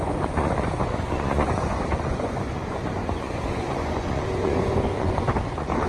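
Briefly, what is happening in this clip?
Motorbike engine running steadily while riding, with the surrounding city traffic heard around it.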